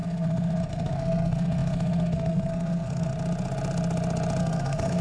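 Small Yamaha 2 outboard motor running steadily, pushing the boat along the river; it picks up slightly in the first second, then holds an even note.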